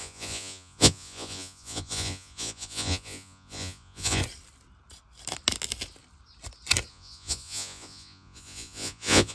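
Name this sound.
bamboo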